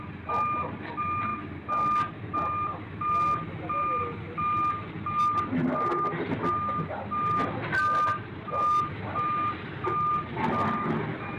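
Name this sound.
reversing alarm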